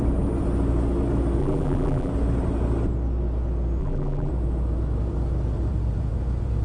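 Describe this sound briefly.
Steady road and engine rumble of a semi truck travelling at highway speed, heard inside the cab.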